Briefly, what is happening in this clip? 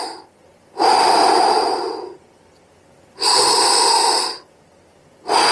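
A man breathing heavily inside a welding helmet held close to the microphone.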